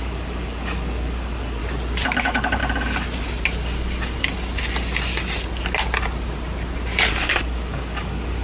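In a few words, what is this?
pouring liquid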